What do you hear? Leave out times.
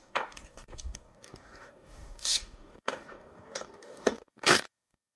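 Scattered clicks and knocks of metal parts being handled.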